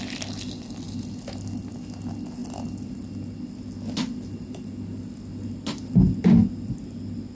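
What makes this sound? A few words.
pouring water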